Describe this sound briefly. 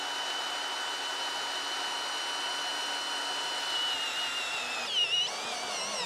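Kobalt cordless hammer drill motor whining steadily as it bores a large wood auger bit into a log.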